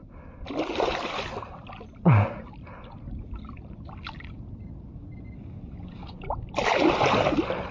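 A hooked fish thrashing at the surface beside a kayak, splashing water in two bursts, about a second in and again near the end. A short, loud, low grunt falls in pitch between them, about two seconds in.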